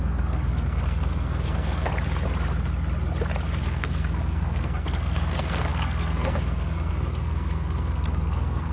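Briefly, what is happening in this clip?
A boat engine running with a steady low drone.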